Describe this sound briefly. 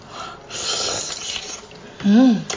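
Eating sounds of firm sea snail meat: clinks against a glass sauce bowl.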